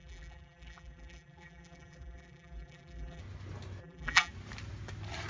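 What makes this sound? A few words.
metal parts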